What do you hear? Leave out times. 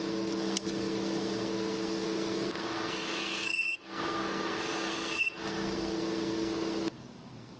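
Metal lathe running steadily while a carbide tool turns a stainless steel flange, machining off an old weld; a steady spindle and motor hum with a few constant tones, broken off abruptly several times.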